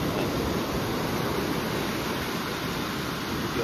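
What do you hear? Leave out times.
Steady rush of ocean surf breaking on the beach, with wind on the phone's microphone.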